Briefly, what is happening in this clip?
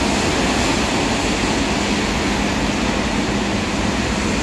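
Steady rumbling, hissing background noise on a half-open subway station platform before any train pulls in.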